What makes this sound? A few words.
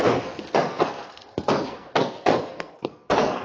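fireworks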